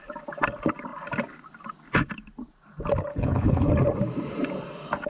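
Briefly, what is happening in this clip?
Water sloshing and gurgling.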